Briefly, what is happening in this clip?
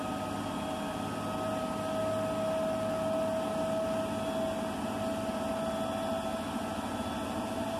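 Indesit washer-dryer running in its wash programme: a steady low hum and rumble with a motor whine that rises slowly in pitch.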